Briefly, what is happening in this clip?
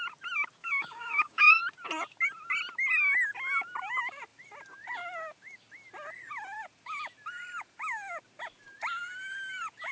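Puppies whimpering and crying.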